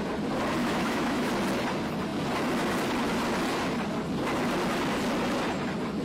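Diesel-hauled passenger train passing the microphone at very close range: loud, steady wheel-on-rail rumble and clatter with a clack about once a second, starting to fade near the end as the last carriage goes by.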